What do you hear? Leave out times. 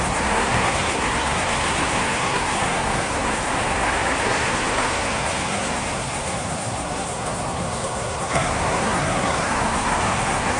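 Ocean surf.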